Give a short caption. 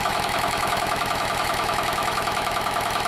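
Chinese 10 horsepower single-cylinder diesel engine on a Sears ST16 garden tractor, running steadily with an even beat.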